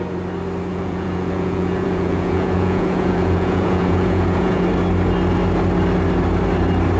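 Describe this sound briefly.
Diesel-hauled MARC commuter train standing at the platform, its engine running with a loud, steady low drone.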